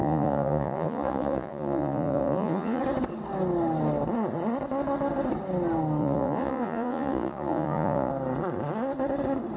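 Ford Fiesta RS WRC's turbocharged four-cylinder engine revving hard over and over, each burst rising sharply then sagging, about every two seconds, as the car, stuck off the road against the banking, tries to drive itself free.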